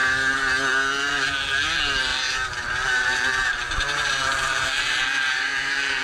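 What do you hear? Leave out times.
Onboard sound of a Jawa Pionier 50 cc two-stroke single-cylinder engine racing flat out, its pitch rising and falling over and over as the rider accelerates, shifts and backs off for corners.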